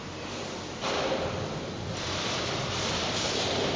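Cleaning machine's brushes scrubbing the steel surface of a precast-concrete formwork table as it passes through, a steady hissing scrub that gets louder about a second in.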